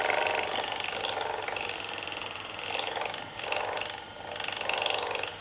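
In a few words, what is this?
massage gun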